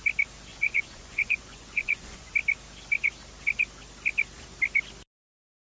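Female common quail calling: a short two-note call repeated in a steady rhythm, about nine pairs roughly half a second apart. The recording cuts off suddenly to silence about four and a half seconds in.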